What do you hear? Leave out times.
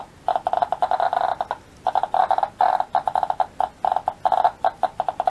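NE RM5 ratemeter's loudspeaker sounding the counts from a Bicron G2LE scintillation probe.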